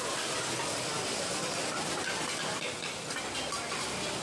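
Hoy tod (shellfish pancake) batter sizzling on a large flat griddle. Metal spatulas scrape and clink against the hot iron, with a few sharp taps past the middle.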